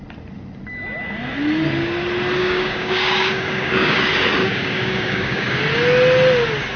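Queen Maid cordless handheld vacuum cleaner switched on about a second in: its motor spins up to a steady whine with rushing air. It rises in pitch briefly near the end, then is switched off and winds down. This is a test run just after the dust bin was reattached.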